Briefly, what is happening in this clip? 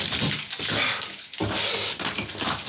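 Repeated heavy thuds, cracks and crunching as a tabletop model of thin board panels is smashed and torn apart by hand, pieces snapping and scraping across the table.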